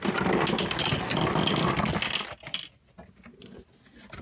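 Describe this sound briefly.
Loose LEGO pieces clicking and rattling inside a plastic zip-lock bag as it is handled, with the bag crinkling.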